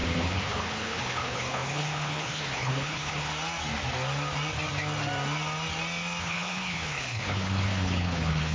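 Engine of a Toyota pickup rock crawler revving, its pitch rising and falling as the truck crawls over rock ledges, then dropping abruptly to a steady lower speed about seven and a half seconds in.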